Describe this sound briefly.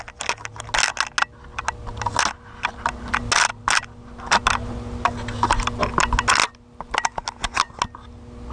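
Sharp metallic clicks, scrapes and clanks of hand tools loosening bolts on the valve cover of an International DT466 diesel.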